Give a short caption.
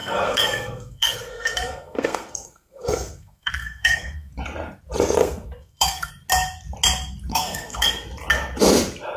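Metal spoon clinking and scraping against a white soup bowl of noodle soup: many sharp clinks, each with a brief ring, with mouth sounds of eating between them.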